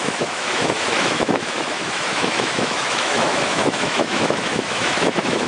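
Severe thunderstorm: violent wind and torrential rain, with gusts buffeting the microphone. It grows louder about half a second in, then stays at a dense, gusting level.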